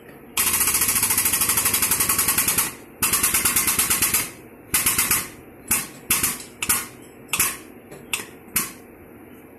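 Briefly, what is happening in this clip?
Hydraulic shop press's pump running in rapid, even pulses as the press ram bends a quarter-inch steel plate over a V-channel.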